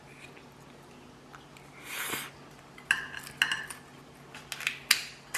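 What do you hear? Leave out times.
A person eating at a table.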